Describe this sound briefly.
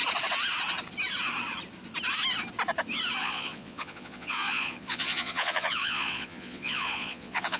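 Babbler nestlings begging in the nest.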